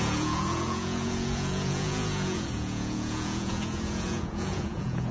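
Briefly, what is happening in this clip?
Mercedes W124 E500's M113 5.0-litre V8, heard from inside the cabin.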